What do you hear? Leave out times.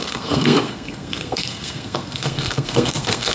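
Close-miked eating sounds: crinkly tearing and crackling as pizza is pulled apart by hand, with scattered sharp clicks and smacks.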